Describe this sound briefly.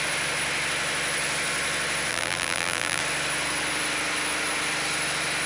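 Fishing boat's inboard marine diesel engine running steadily under power, a loud unbroken drone heard from inside the enclosed engine room.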